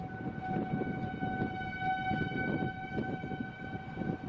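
Outdoor tornado warning siren holding one steady tone that swells a little in the middle, heard over strong wind buffeting the microphone.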